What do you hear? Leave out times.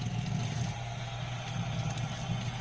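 Tap water running and splashing into a utility sink while canister filter sponges are handled under it, over a steady low hum.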